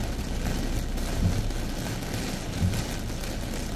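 Heavy tropical rain on a moving car, a steady loud rush, with low thumps about every second and a half.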